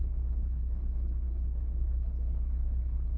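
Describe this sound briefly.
Volvo B7RLE bus's diesel engine and transmission heard from inside the cabin while driving: a steady heavy low drone with a whine that rises through the gears as the bus accelerates.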